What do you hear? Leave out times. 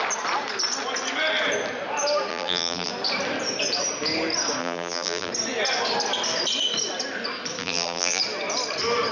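Basketball being dribbled on a hardwood gym floor during play, with shouting voices from players and spectators throughout, echoing in a large hall.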